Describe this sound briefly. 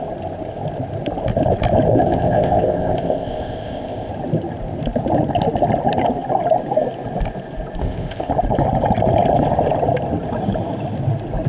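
Scuba diver breathing underwater through a regulator.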